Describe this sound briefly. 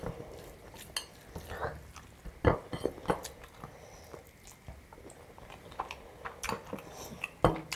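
Close-miked ASMR eating: a person biting, chewing and crunching mouthfuls of curry and rice, with sharp crunches at irregular intervals.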